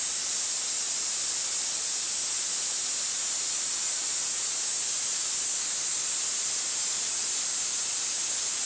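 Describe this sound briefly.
Homemade spark-gap Tesla coil driven by a ZVS driver and flyback transformer, running with a loud, steady, high-pitched hiss from its spark gap and the arc streaming off its top load.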